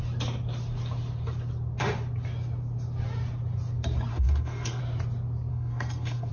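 Things being handled on a kitchen counter: scattered small clicks and two knocks, one about one and a half seconds in and a heavier thump a little past the middle, then a plastic water bottle's cap being twisted open near the end. A steady low hum runs underneath.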